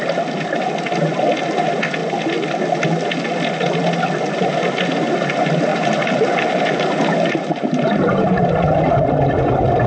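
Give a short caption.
Underwater ambience as heard through a camera's microphone: dense, muffled water noise with scattered faint clicks.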